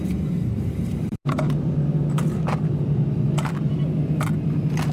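Scattered sharp metal clicks, about six in a few seconds, as a heavy truck's tapered roller wheel bearing is handled and wiped in a rag over a metal pan. A steady low hum runs underneath, with a brief cut-out about one and a half seconds in.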